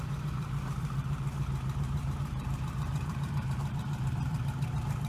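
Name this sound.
car engine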